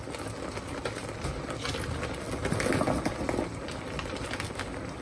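Cream sauce simmering in a frying pan, with a steady crackle of small bubbles popping. About two and a half seconds in, it grows louder for a moment as tteokbokki rice cakes are tipped in from a plastic bag.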